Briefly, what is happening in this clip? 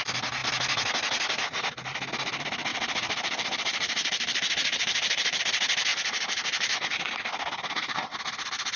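Sanding with sandpaper.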